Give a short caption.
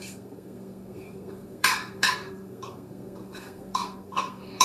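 A metal fork clinking and scraping against a frying pan in short, irregular strokes, about a dozen over the stretch, over a low steady hum.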